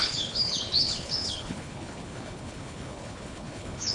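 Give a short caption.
Forest songbirds singing.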